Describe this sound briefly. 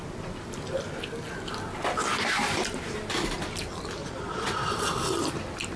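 A person slurping instant cup noodles and chewing them.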